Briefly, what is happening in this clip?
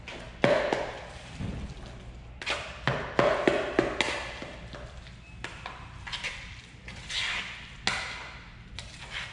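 Mixing spoon stirring and mashing guacamole in a plastic mixing bowl.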